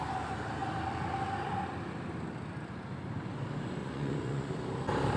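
Steady road and traffic noise heard from a vehicle moving through city streets. The noise jumps suddenly louder near the end.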